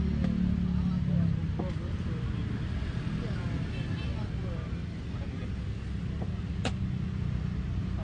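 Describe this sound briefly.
A steady low rumble with voices talking now and then, and a few sharp clicks of play at the chess board.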